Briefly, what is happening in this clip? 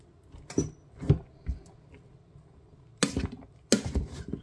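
A plastic rice paddle scooping and fluffing freshly cooked jasmine rice in a rice cooker's metal inner pot: irregular short scrapes and knocks against the pot, with quiet pauses between strokes.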